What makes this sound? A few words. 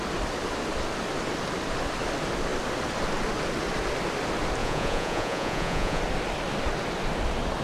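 river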